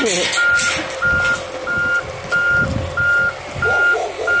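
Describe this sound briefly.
A Volvo backhoe loader's backup alarm beeps steadily as the machine drives in reverse, over the low running of its diesel engine.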